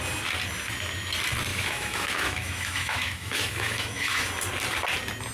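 Plastic toy train pushed by hand along its plastic track: scattered light clicks and knocks, about one a second, over a steady low hum.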